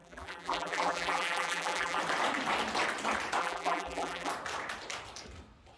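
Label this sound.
applause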